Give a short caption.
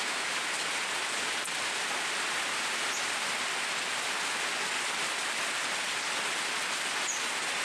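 Steady rain pouring down on garden plants, an even hiss, with a brief sharp tick now and then.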